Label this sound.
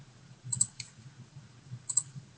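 computer mouse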